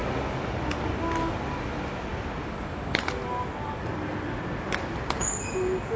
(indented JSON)
{
  "title": "Linjiang Park., Da’an Dist., Taipei City - in the Park",
  "date": "2012-02-13 20:09:00",
  "description": "Park at night, Traffic noise, in the Park, A group of middle-aged women are practicing dancing\nSony Hi-MD MZ-RH1 + Sony ECM-MS907",
  "latitude": "25.03",
  "longitude": "121.56",
  "altitude": "21",
  "timezone": "Asia/Taipei"
}